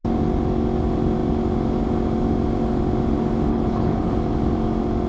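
Yamaha R1 inline-four engine running at a steady cruise, a constant note with no revving, under heavy wind and road noise. The sound starts abruptly about a third of half a second in, after a short dropout of silence.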